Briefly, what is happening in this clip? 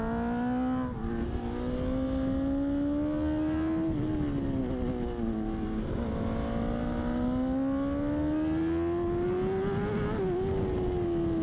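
Superbike engine heard from on board at high revs.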